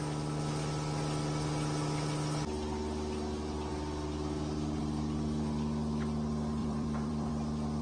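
Steady mechanical hum of a dairy milking machine's vacuum pump running. About two and a half seconds in, its pitch and tone change abruptly.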